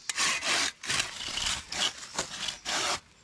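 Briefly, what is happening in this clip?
Hand bucksaws cutting through birch logs: quick, rasping back-and-forth strokes of the blade in the wood.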